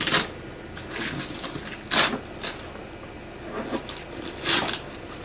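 Christmas wrapping paper rustling and crinkling in about half a dozen short bursts as a gift is unwrapped and handled.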